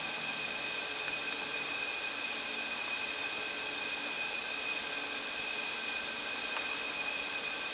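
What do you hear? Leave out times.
Steady background hiss with several fixed high whining tones, unchanging throughout, with no distinct events.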